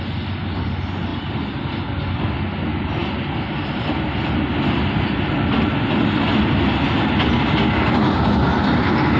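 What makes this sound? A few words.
freight train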